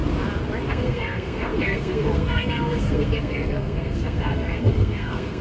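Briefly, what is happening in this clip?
Steady wind on the microphone and the rush of waves and wake water past the hull of a sailboat under way in a choppy sea. A woman's voice talks faintly under it in places.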